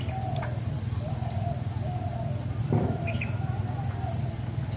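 Dove cooing in a series of short repeated notes over a steady low hum, with a single thump about three seconds in.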